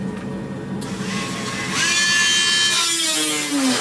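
Handheld rotary tool switched on about halfway through, spinning up to a high steady whine, then switched off so that its pitch falls as the motor winds down near the end.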